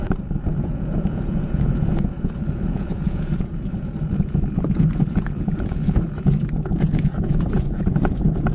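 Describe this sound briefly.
Mountain bike rolling along a dirt singletrack: a steady rumble of tyres over the trail and wind on the microphone.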